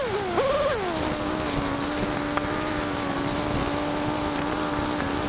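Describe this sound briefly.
Small engine revved up and down in quick blips.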